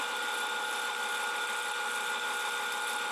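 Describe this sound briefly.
Grizzly G0462 variable-speed wood lathe running with a steady whine. Hand-held sandpaper hisses against the spinning aromatic cedar bowl, louder at times as the pressure changes.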